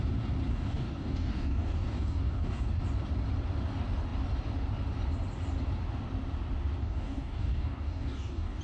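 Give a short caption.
Freight train of empty flat wagons rolling away along the track.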